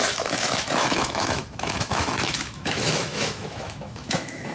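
Foil trading-card pack wrapper crinkling as it is torn open by hand, in irregular crackles that die down after about three and a half seconds, with one last crackle near the end.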